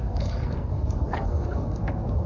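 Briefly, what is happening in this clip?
Kayak gliding on calm water: faint scattered drips and small gurgles of water from the paddle and along the hull, over a low steady rumble.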